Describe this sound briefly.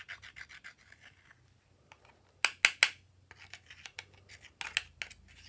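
Silicone pop-it fidget toy bubbles popped one at a time, about a dozen sharp pops.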